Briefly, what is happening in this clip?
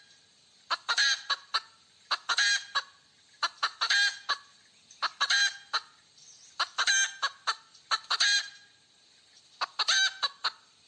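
Hen cackling.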